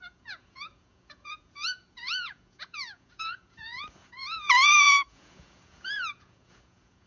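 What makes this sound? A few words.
parrot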